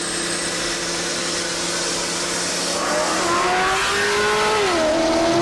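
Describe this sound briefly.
Twin-turbo Lamborghini Gallardo V10 heard from inside the cabin under hard acceleration.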